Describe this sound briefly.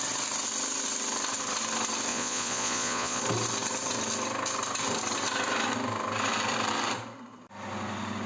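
AIP-10 perga-extraction machine running steadily, beating frozen bee-bread comb cuttings apart as they are fed through its hopper.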